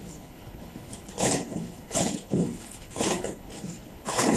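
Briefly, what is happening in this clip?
Scissors cutting stiff brown pattern paper: a quiet start.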